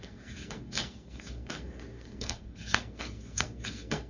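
A deck of tarot cards being shuffled by hand, heard as faint, irregular soft flicks and taps of card against card.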